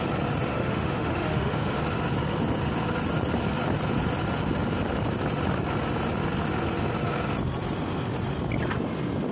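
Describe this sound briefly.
Motor vehicle engine running steadily, heard from on board while driving, with wind noise on the microphone.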